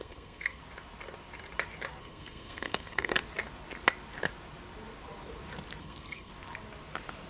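A cat crunching and chewing food, a scatter of sharp crunches that is densest and loudest between about two and four seconds in.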